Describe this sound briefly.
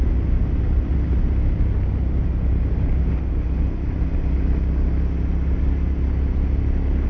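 Royal Enfield 650 parallel-twin motorcycle engine running at a steady cruising speed, its note holding nearly constant, under a constant rush of wind noise.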